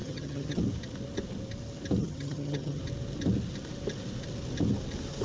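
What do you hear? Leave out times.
Heavy rain on a moving car, heard from inside the cabin: a steady low rumble of rain and road noise.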